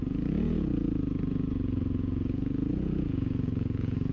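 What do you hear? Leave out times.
Honda CRF450R dirt bike's single-cylinder four-stroke engine revving up and down in short throttle blips at low trail speed.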